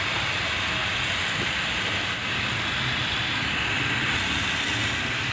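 Water spraying from a hose nozzle onto loose soil in plastic seedling cups: a steady, even hiss, watering the freshly sown seeds to keep the soil moist.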